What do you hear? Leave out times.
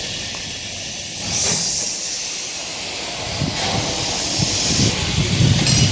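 Steam locomotive letting off steam: hissing comes in repeated surges.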